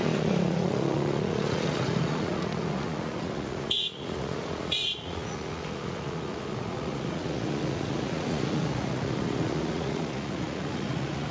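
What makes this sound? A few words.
traffic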